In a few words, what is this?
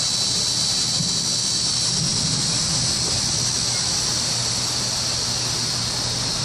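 cicada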